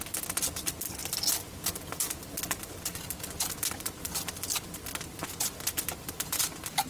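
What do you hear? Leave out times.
A small fire crackling.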